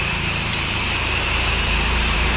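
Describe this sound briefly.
8 gpm pressure washer running steadily: a constant engine hum under the hiss of its water jet spraying house siding.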